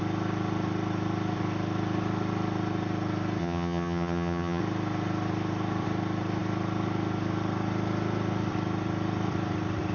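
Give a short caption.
The 12 hp Briggs & Stratton engine of a 1987 Simplicity SunRunner lawn tractor running steadily.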